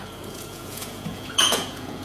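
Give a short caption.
A monkey giving short, high squeaks and chirps in irregular clusters, some sliding up or down in pitch, over a steady electrical hum.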